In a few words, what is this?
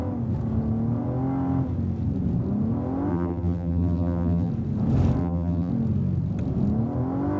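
car engine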